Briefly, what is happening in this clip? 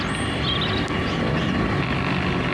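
Cessna Citation 525A business jet's twin turbofans running at low power as it rolls along the runway after landing, heard from a distance as a faint steady whine under the outdoor noise.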